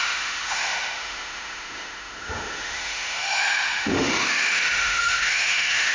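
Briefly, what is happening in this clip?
Small electric RC drift car running on a smooth urethane-coated floor: its tyres hiss and squeak as it slides through turns, in repeated swells with a gliding whine.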